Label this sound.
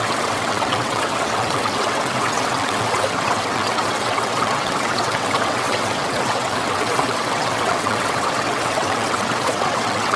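stream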